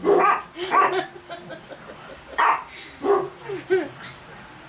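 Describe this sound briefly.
A dog barking.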